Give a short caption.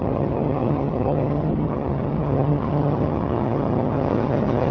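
Norfolk Southern freight train crossing a steel girder bridge.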